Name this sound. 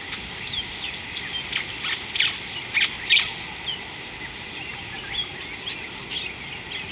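bird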